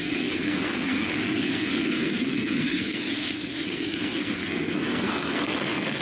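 Steady rumbling rubbing noise from hands working right against an ASMR microphone, with a fainter hiss above it.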